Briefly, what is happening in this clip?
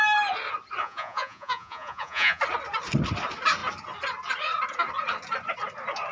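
A flock of Sonali and desi chickens in a shed: roosters crow several times.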